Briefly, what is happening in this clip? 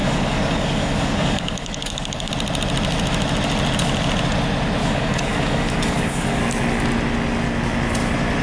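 Diesel locomotive engine idling: a steady low hum.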